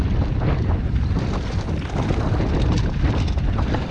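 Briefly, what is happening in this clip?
Wind buffeting the microphone of a camera on a mountain bike riding fast downhill, a loud steady rumble, with frequent small knocks and clatter from the tyres running over a gravel track.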